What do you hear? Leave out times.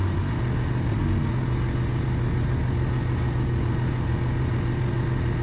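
Van-mounted pressure washer's engine running steadily under load, with the hiss of a lance jet spraying water onto block paving.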